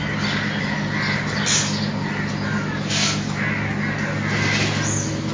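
Crows cawing repeatedly over a steady low hum.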